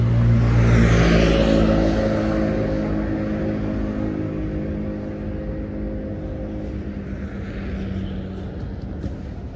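A motor vehicle passes close by on the street: tyre hiss and engine hum swell to a peak about a second in, then fade as the engine tone drops slightly. A second vehicle passes more faintly near the end.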